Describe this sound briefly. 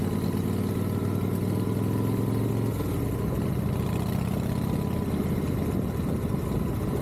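Motorcycle engine running under way.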